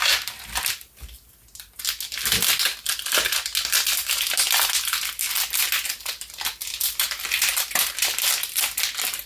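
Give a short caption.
Plastic packaging of smoked Polish sausages crinkling as the packs are opened and the sausages pulled out.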